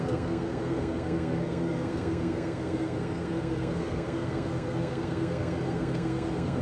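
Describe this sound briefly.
The ATR 72-600's Pratt & Whitney PW127M turboprop engines and propellers run at low taxi power, a steady humming drone heard from inside the cockpit.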